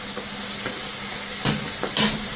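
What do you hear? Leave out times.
Mandazi deep-frying in oil with a faint steady sizzle and small pops.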